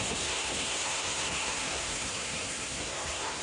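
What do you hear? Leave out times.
High-pressure washer wand spraying water onto a mud-caked motocross bike, a steady hiss.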